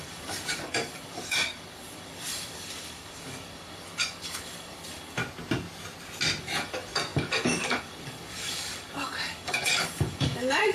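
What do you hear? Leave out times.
Glazed Polish stoneware plates and dishes clinking and knocking against each other and on wooden shelves as they are lifted and set in place. The clatters come in scattered clusters.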